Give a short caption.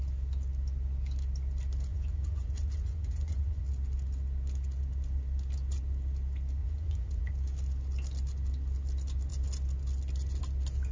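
Oily steel pistons of an axial-piston hydraulic pump sliding and clicking as they are fitted into the bores of the cylinder block: many small metallic clicks and taps.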